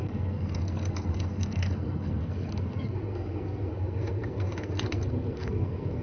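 Steady low hum of a convenience store's refrigerated shelves, with scattered clicks and crinkles of plastic food packs being picked up and handled; it cuts off suddenly just before the end.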